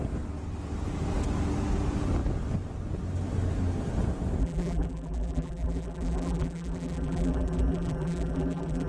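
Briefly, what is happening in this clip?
Classic Chevrolet Corvette V8 heard from inside the cabin, accelerating hard.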